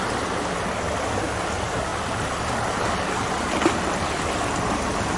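Small rocky creek flowing and splashing over stones, a steady rush of water, with one brief sharp knock about three and a half seconds in.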